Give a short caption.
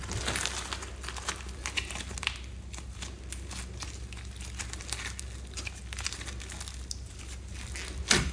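Thick slime packed with small foam beads being stretched, folded and pressed by hand, giving irregular runs of crackling clicks and pops.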